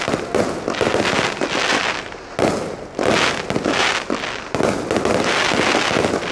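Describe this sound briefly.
Fireworks display.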